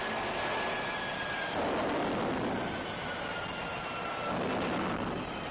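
Dense, loud engine-room noise from a ship's MAN B&W two-stroke main diesel engine running, with faint whines sliding slowly down in pitch.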